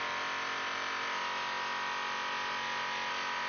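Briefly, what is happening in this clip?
DeWalt variable-speed polisher running steadily, its airway cloth buffing wheel, loaded with brown tripoli rouge, rubbing against a polished metal wheel: a motor whine over the hiss of the buff on the metal.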